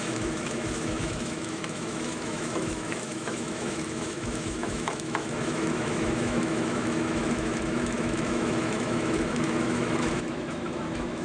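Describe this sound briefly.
Fried rice ingredients sizzling in a nonstick frying pan, stirred and scraped with a wooden spatula, with light ticks of the spatula against the pan over a steady hum.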